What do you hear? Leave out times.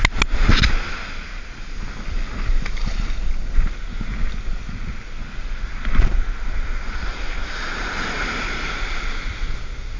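Wind buffeting the microphone over small surf waves washing up a sandy beach.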